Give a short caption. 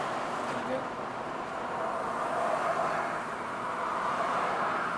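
Road noise of a car driving.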